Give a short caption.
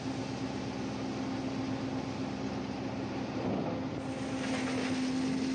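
Old communist-era maize grinding mill running steadily with a constant hum and a rasping grind as whole corn cobs are fed in. Occasional sharp knocks.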